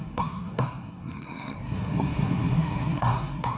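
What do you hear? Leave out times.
Sharp clicks from a metal pivot rod being worked into a new sun visor's end.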